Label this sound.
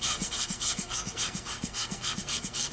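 air blower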